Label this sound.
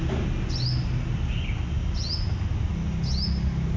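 bird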